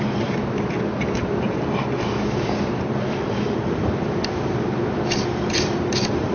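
Steady hum with a faint low tone, with a few light clicks and rubs near the end as the spindle motor is handled on its metal mounting plate.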